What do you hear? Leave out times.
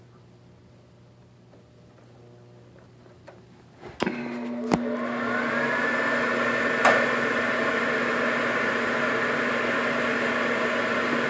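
Propane-converted gas furnace answering a call for heat.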